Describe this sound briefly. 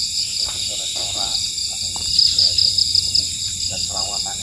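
Night insects, crickets, chirping in a steady, fast high-pitched trill, with faint indistinct talking and a low hum underneath.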